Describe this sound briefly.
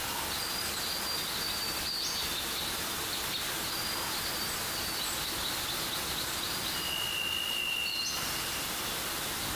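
Forest stream rushing over rocks with a steady rush, while songbirds chirp and call throughout.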